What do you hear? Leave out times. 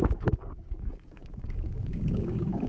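Muffled underwater rumble and gurgling of water moving around a submerged camera while snorkelling.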